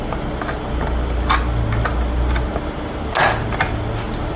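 Light ticks and scrapes of a tool working at the plastic front panel of an APOLO speaker cabinet, then one sharp snap about three and a half seconds in and a smaller click just after, as the panel pops loose.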